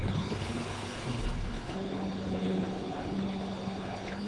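Handheld immersion blender puréeing a simmered sauce in a stainless saucepan. Its motor starts with a rising whine about a quarter second in, then runs steadily, with a brief dip in pitch near the end.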